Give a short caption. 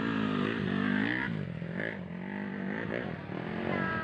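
Dirt bike engine revving as the bike rides past on a muddy motocross track.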